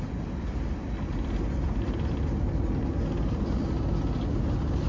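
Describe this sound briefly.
Airbus A321 cabin noise on the landing rollout.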